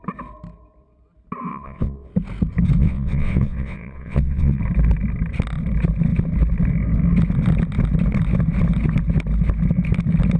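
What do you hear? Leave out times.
Wind buffeting and rumble on a bike-mounted action camera's microphone as a mountain bike rides fast down forest singletrack, with rattles and knocks from the bike over the rough trail. It starts quieter and patchy.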